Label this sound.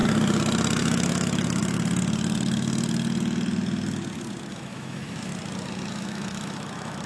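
vehicle engine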